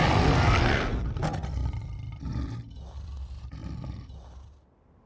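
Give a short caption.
A loud, deep, rough bear-like roar from a half-man, half-bear creature.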